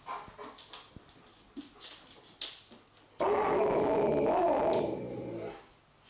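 An Alaskan Malamute gives a few short whines and yips, then, about three and a half seconds in, breaks into a loud, drawn-out howl with its head raised. The howl lasts about two seconds before trailing off.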